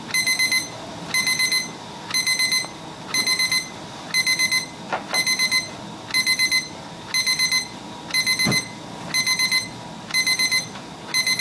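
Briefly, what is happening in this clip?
Sharp quartz alarm clock beeping.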